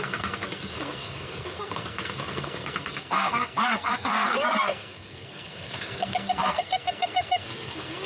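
Domestic geese honking in loud bursts about three seconds in and again near the end, with a quick run of about a dozen short, evenly spaced calls around six seconds in. Before the first honks comes a scatter of small clicks from bills working in a metal feeding pan, over a faint steady high insect drone.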